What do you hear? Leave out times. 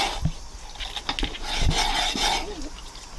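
Rustling, rubbing handling noise in two stretches.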